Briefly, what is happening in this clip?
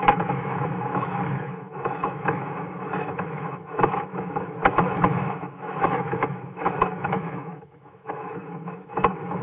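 Sewer inspection camera being pushed through the pipe: the push cable and camera head scrape and rattle in uneven bursts.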